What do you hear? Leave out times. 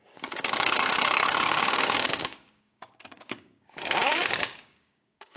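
A 1/2-inch pneumatic impact wrench runs wheel lug nuts down in several separate bursts.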